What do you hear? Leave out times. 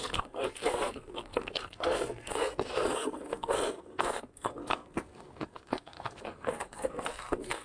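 Someone eating sauced fried chicken: crunching the fried coating, tearing the meat and chewing wetly with the mouth open, with many sharp crackles and clicks.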